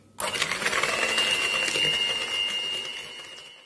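Electric hand mixer switched on about half a second in, its beaters whirring through egg yolks and sugar in a plastic bowl with a steady high whine, then dying away near the end.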